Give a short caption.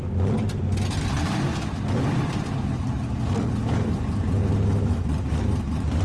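Big-block Chevy V8 of a lifted mud truck running loudly near idle, its pitch rising and falling a few times with light throttle, and a few scattered clicks.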